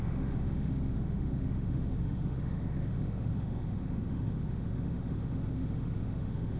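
1968 Chevelle Nomad wagon driving slowly, its engine running steadily as a low drone heard from inside the car.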